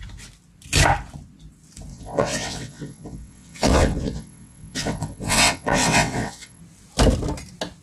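A kitchen knife chopping a halved onion on a wooden cutting board: separate, irregular knocks, roughly one every second or so. Later the knocks and clatter come from onion pieces being gathered and dropped into a plastic blender jar.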